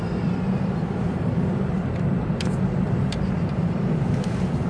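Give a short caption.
Steady low rumble of a Boeing 747-400's cabin in flight, engine and airflow noise heard from inside the cabin, with the aircraft on low approach over water. A few faint ticks sound now and then.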